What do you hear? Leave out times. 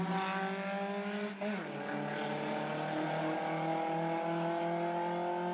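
Two cars racing at full throttle, their engines climbing in pitch under hard acceleration.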